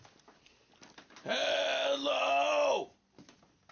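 A person's voice holding one long, steady vowel sound for about a second and a half, starting about halfway in.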